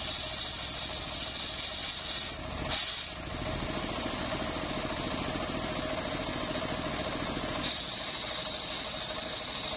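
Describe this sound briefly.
Circular sawmill blade ripping lengthwise through a log of old johar wood, driven by its engine, with a steady high whine over the running motor.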